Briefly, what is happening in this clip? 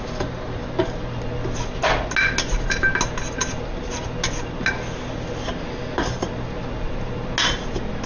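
Stainless-steel mixing bowl clinking and knocking against the rim of a commercial planetary mixer's steel bowl, many irregular metallic clinks, some ringing briefly, over a steady low hum from the mixer.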